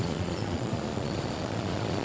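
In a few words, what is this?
cricket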